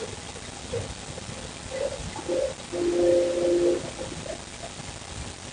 Soundscapes > Indoors
Night moaning. Netflix and Chills up stairs.
Little recording i made with my girl, good for cuckold games and themes. Simulating having sex up stairs, audio boosted. She got little bored at the end if the movie
female, moan, moaning, orgasm, sex